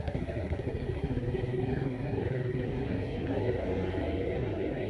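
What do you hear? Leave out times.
Yamaha Grizzly 700 ATV's single-cylinder engine running steadily.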